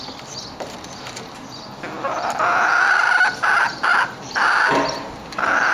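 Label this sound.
chicken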